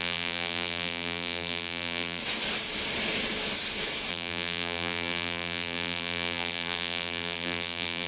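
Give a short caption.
Circular knitting machines running in a knitting mill: a loud, steady mechanical clatter and hiss with a faint constant whine.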